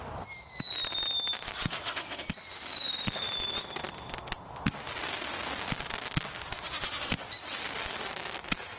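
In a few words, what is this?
firework candle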